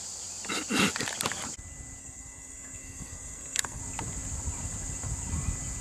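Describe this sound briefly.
Insects droning steadily in high pitch in the roadside forest.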